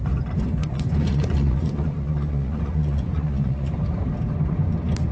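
Steady low rumble of a vehicle travelling along a road, with a few light rattles or clicks.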